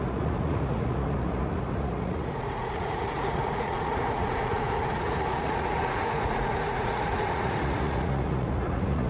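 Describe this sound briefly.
Road and tyre noise inside a moving vehicle at highway speed, a continuous rumble with steady hums whose pitch changes a few times as the road surface changes.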